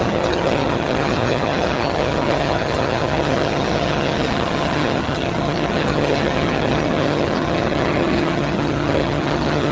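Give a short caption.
Freight train's boxcars rolling past, a steady rumble and rattle of wheels on the rails.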